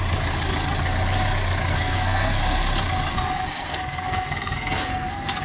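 Nissan Patrol 4x4's engine running at low revs as it crawls away along a rough trail, a deep steady hum that drops in level about three and a half seconds in. A couple of light knocks about four and a half seconds in.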